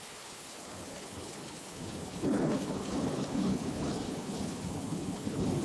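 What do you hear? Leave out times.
Thunderstorm.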